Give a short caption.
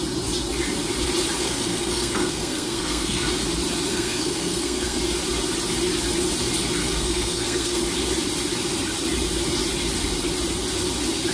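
Shower running: a steady, even spray of water.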